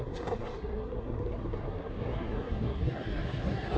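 Steady low rumble of wind on the microphone and tyre noise from a bicycle riding on tarmac. An oncoming van's engine and tyres grow louder near the end as it draws close.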